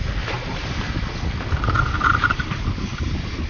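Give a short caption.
Wind buffeting the microphone aboard a boat at sea, a heavy low rumble with water noise underneath.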